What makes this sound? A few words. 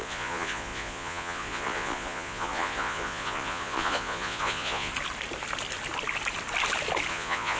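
animal rustling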